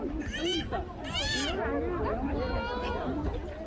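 Indistinct chatter of people talking nearby, several voices overlapping. A couple of louder, higher-pitched voices stand out at about half a second and around one and a half seconds in.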